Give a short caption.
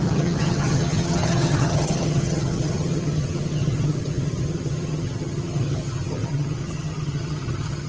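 Steady low rumble of motor traffic.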